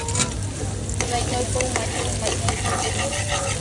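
Chopped garlic frying and sizzling in a small metal frying pan, with a metal ladle scraping and clicking against the pan as it is stirred. A steady low hum runs underneath.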